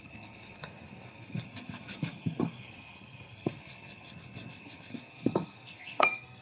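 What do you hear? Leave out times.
Stainless-steel bowl clinking and knocking against a steel plate as it is pressed through rolled dough to cut rounds.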